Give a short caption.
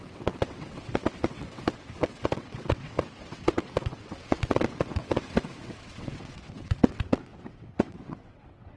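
Fireworks display.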